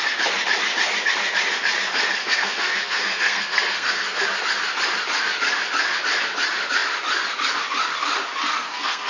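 Dog-powered wooden carpet mill running under a trotting dog: the carpet belt and rollers rattle in a fast, steady rhythm of about six clicks a second over a whir that sinks in pitch near the end as the belt slows a little.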